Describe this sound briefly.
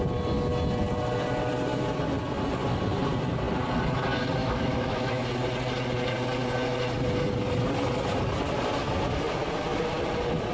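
Airbus H135 police helicopter with a fenestron tail rotor hovering close overhead, its rotor and turbines making a steady, loud noise with a thin high whine on top.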